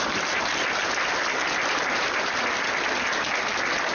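Large arena crowd applauding steadily, a dense, even patter of many hands clapping, welcoming a competitor just introduced by name.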